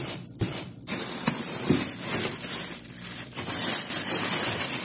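Plastic bags of frozen food rustling and crinkling as packages are shifted inside a freezer compartment, with a few light knocks.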